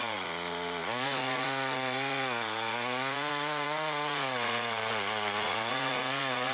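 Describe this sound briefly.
Husqvarna 450 two-stroke gas chainsaw held at full throttle while cutting through a log, its engine pitch steady and high under load.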